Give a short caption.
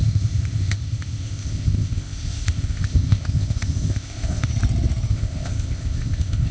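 A steady low rumble of unclear origin, with a few sharp plastic clicks as a toy train locomotive's shell is pulled off its chassis.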